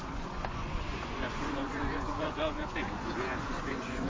Šiaulių rajonas, Lithuania - hill of crosses-Šiauliai
hill of crosses-Šiauliai
7 August